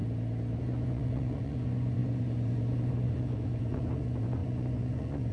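Engine of the small boat carrying the camera, running steadily at constant speed: a loud low drone whose pitch holds even throughout.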